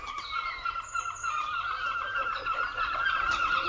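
A flock of birds calling, many overlapping short chirps and squawks, growing louder.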